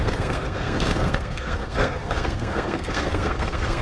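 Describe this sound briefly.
Mountain bike rattling over a rough downhill trail: a steady clatter of chain, frame and freehub with low wind and tyre rumble on the microphone.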